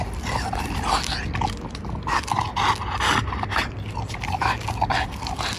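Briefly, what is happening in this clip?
French bulldog gnawing at a birch log, its teeth crunching and scraping on the bark and wood in irregular short bursts of clicks.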